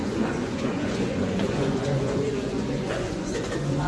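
Indistinct voices in a small, crowded room: a continuous murmur of speech over a low steady rumble, with no words clear enough to make out.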